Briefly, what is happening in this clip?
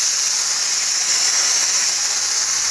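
Denjet 500-bar water jet wet-blasting stainless steel with glass beads: the lance gives a loud, steady hiss.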